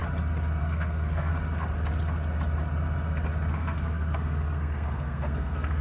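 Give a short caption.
Off-road 4x4's engine running steadily at low revs while crawling down a rough dirt track, with scattered light rattles and knocks from the vehicle.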